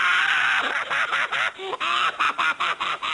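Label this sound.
voice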